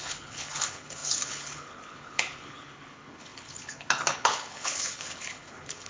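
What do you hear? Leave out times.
A metal spoon stirring a thick, wet mix of mashed banana and wheat flour in a stainless steel bowl, scraping and knocking against the bowl.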